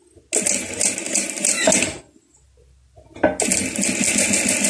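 Industrial lockstitch sewing machine stitching through fabric and elastic, a rhythmic run of needle clicks. It runs for about a second and a half, stops, and starts again about a second later.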